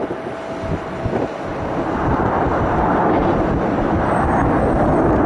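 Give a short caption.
Jet airliner's engines running loud and close.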